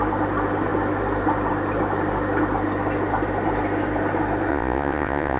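Steady electric hum with an even hiss over it, unchanging throughout, typical of an aquarium pump running.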